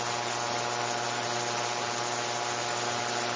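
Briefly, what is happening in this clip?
Gyroplane's piston engine and propeller running steadily, heard from a camera mounted on the airframe.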